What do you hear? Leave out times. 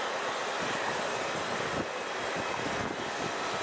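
Jet aircraft engines running at the airport: a steady, even noise with a faint high whine, and irregular gusts of wind buffeting the microphone.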